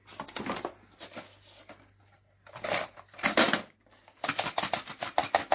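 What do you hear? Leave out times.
Plastic VHS cassettes being handled and knocking together, in irregular bursts of clicks and rattles with short pauses between them.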